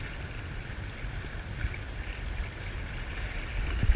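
Wind rumbling on the microphone over small waves lapping at a rocky lake shore, with a few low knocks near the end.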